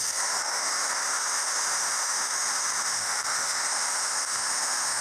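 Cut okra tipped into hot oil in a black kadai, setting off a loud, steady sizzle that starts suddenly.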